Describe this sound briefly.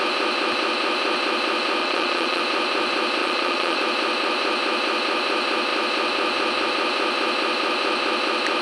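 Sound module of a scale RC MAN tractor unit playing a steady diesel-engine idle through its small speaker, thin with no deep bass.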